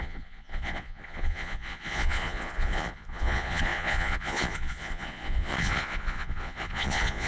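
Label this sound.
footsteps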